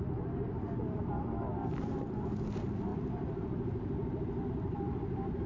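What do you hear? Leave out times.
Many motorcycle engines idling together in a steady low rumble, with voices faintly in the background.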